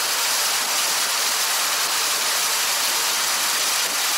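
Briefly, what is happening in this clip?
Kubota ER587 combine harvester running under load as it cuts and threshes standing rice: a loud, steady mechanical din.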